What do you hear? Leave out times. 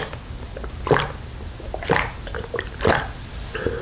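A person gulping juice from a glass.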